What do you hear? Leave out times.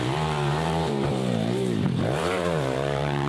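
MRF 140 pitbike's four-stroke single-cylinder engine revving under hard riding, the revs rising and falling with the throttle.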